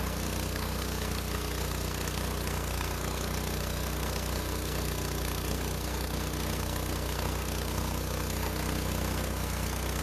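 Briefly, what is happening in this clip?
Small gasoline engine of a Hudson Hunter band sawmill running steadily while the mill saws a log.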